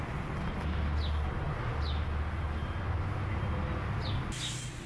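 A small bird gives about four short, falling chirps over a steady low outdoor rumble.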